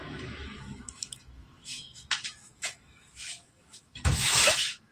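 Handling noises: soft rustling and small clicks, then things being moved about on a cupboard shelf, with a louder scraping rustle lasting about a second, about four seconds in.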